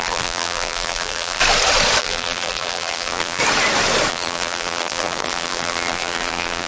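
A stream flowing, a steady rush of water.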